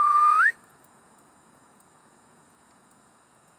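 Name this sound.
whistle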